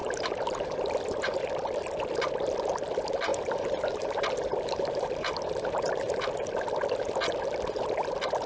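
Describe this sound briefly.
A few handling knocks and a short fast rattle.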